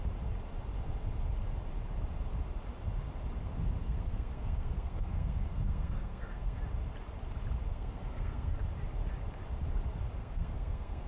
Three Pines Rd., Bear Lake, MI, USA - November Breeze and Ducks
Breezy evening, just as wind is starting to kick up for the night. Geese very high overhead, and ducks some distance out from the north shore. As heard from the top of steps leading down to water's edge. Stereo mic (Audio-Technica, AT-822), recorded via Sony MD (MZ-NF810).
November 2015